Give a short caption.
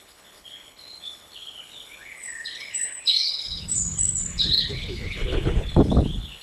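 Small songbirds singing.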